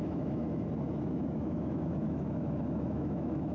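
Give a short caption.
Steady low drone inside the cabin of a Boeing 737-800 at cruise, the rush of airflow and its CFM56-7B turbofan engines, with a faint steady hum.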